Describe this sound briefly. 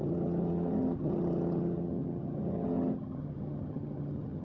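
KTM 1290 Super Adventure S's V-twin engine, through an aftermarket exhaust, pulls hard through the gears. The pitch climbs and drops back in quick steps at each upshift, with short sharp cracks at the shifts.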